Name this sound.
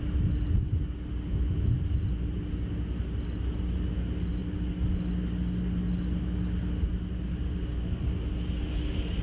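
ambient rumble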